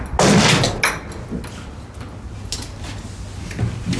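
A wooden apartment door bangs open about half a second in, followed by quieter shuffling and a few faint knocks.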